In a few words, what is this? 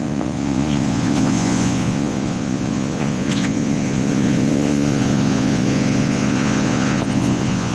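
vehicle engine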